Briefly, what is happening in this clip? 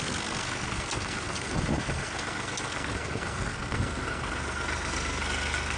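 1974 Long 350 diesel farm tractor engine running steadily at idle, heard at its lengthened vertical exhaust stack.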